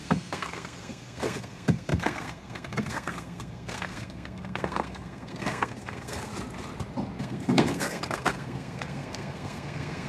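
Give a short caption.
Irregular footsteps and knocks on a wooden dock float, over a low steady hum.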